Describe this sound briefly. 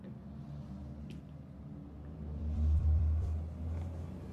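Low rumbling drone of a film score.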